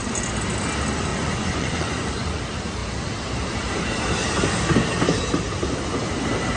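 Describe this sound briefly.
New Jersey Transit MultiLevel bilevel coaches passing close at speed: a steady rumble and rush of steel wheels on rail, with a few scattered clacks.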